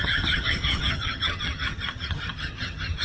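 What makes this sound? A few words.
animal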